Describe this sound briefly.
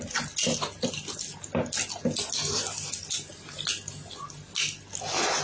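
Close-up eating sounds of a person eating curry, rice and raw salad by hand: wet chewing and lip smacks with irregular short clicks and crunchy bites of raw tomato and cucumber.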